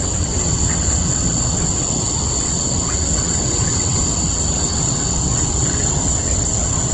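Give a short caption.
Night insects trilling steadily: one continuous high-pitched trill with a fainter wavering one below it, over a low background rumble.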